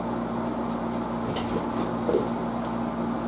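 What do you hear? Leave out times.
Steady machine hum, a low droning tone over a light hiss.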